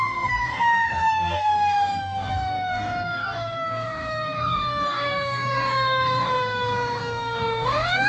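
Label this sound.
fire truck siren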